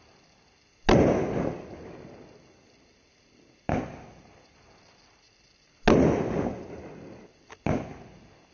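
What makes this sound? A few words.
firework cake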